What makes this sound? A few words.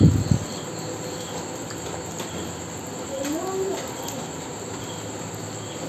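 cricket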